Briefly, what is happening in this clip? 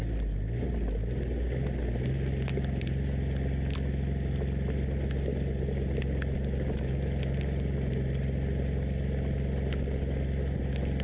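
John Deere Gator 855D's three-cylinder diesel engine running as the utility vehicle drives along a dirt track.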